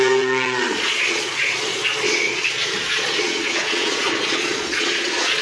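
A cow moos once for about a second at the start, the call dropping in pitch as it ends. After that comes a steady hiss of milk streams squirting into a pail as the cow is milked by hand.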